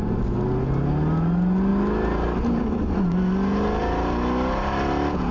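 1993 Chevrolet Corvette's V8 engine accelerating under way: its pitch climbs for about two seconds, drops with a gear change, then climbs again. Heard from the open-top cabin with road and wind noise underneath.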